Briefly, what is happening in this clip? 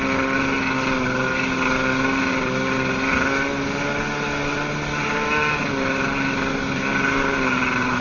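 Water rush and splashing.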